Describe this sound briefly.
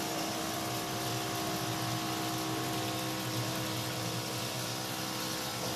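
Homemade CNC mill's spindle running steadily while an end mill cuts a clamped metal plate under flood coolant, with coolant spraying and splashing. An even machine hum with several fixed tones holds through.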